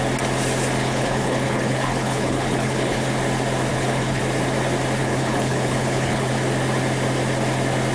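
Steady mechanical hum with a strong, unchanging low drone, and a single sharp click about half a second in.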